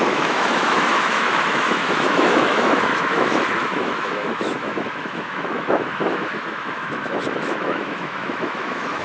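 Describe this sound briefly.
Street noise: road traffic passing.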